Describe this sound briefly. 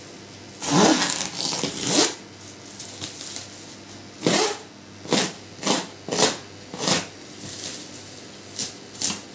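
Knife slitting and hands ripping a woven plastic sack wrapped round a cardboard parcel.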